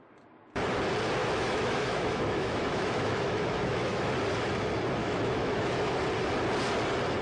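X-47B's turbofan jet engine running at full power on the carrier catapult, a loud steady roar that cuts in suddenly about half a second in.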